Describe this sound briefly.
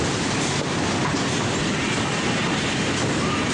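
Continuous loud clattering din of sawmill machinery at work: chain conveyors and rollers rattling as they carry boards, with saws running.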